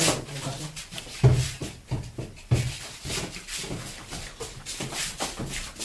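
Paintbrush and sponge rubbing in quick, uneven strokes over a painted gypsum board, with a few soft knocks.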